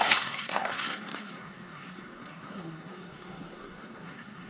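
Cast net being hauled through shallow river water: a splashing swish in the first second or so, then only a faint steady hiss of trickling water.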